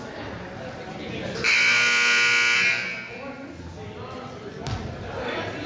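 Gymnasium scoreboard buzzer sounding once for about a second, a steady buzz that stops suddenly and rings on briefly in the hall's echo. Low chatter of voices around it.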